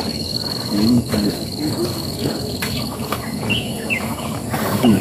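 An insect trilling steadily at a high pitch, stopping a little past halfway through, over faint outdoor background sound.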